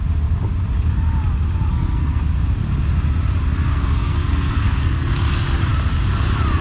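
Can-Am Outlander XMR 1000 ATV's V-twin engine running steadily at low revs, an even rumble with no revving.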